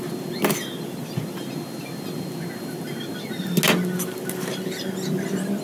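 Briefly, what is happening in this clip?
Handling of a wire stripper and thin insulated wires.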